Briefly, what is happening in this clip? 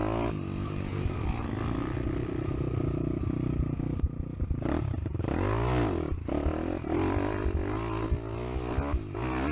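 Pit bike's small single-cylinder four-stroke engine revving up and down as it is ridden over a rough dirt enduro track, picked up close by an onboard camera, with frequent knocks and rattles from the bike over bumps.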